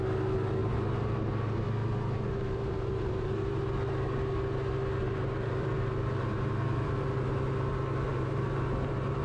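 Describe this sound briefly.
Yamaha 200 hp outboard motor running steadily at speed, a continuous droning hum that shifts slightly in pitch a couple of times, over the rush of wind and water.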